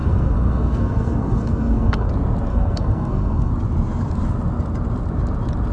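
Steady low outdoor rumble, with a few faint clicks and scrapes of a spatula pushing scrambled eggs out of a skillet into a bowl.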